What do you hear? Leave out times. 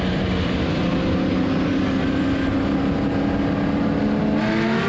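A built Mitsubishi Evo IX's turbocharged four-cylinder, heard over steady wind and road noise, holds a steady drone at speed.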